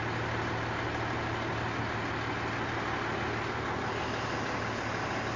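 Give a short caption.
Tatra 162 prototype truck's diesel engine idling steadily.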